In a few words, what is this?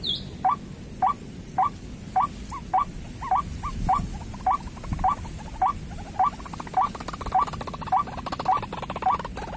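waterhen call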